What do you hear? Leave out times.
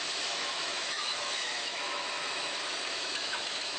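CNC band saw running and cutting stacked wooden blocks into spoon blanks.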